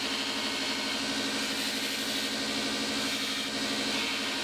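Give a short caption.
Home-built belt grinder, driven by a 3 hp, 3000 RPM electric motor and fitted with a Scotch-Brite belt, running steadily: a loud, even hum with a bright hiss over it. It starts and stops abruptly.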